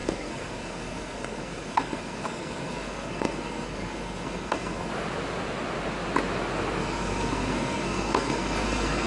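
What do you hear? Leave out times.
Tennis rally.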